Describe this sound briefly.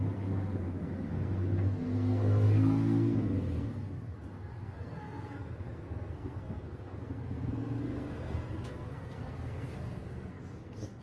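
A machine running steadily with a low hum.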